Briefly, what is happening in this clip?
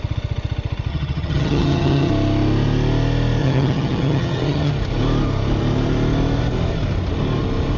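KTM RC 390's single-cylinder engine running under way, its revs rising and falling again and again as the bike accelerates and shifts through the gears.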